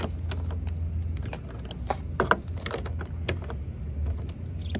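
Irregular light clicks and taps of a hand ratchet working the screws of a plastic truck headlight housing, over a steady low hum.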